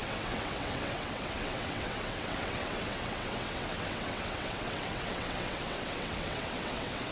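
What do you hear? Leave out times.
Waterfall pouring down a narrow rock gorge into a churning pool: a steady, even rush of falling water.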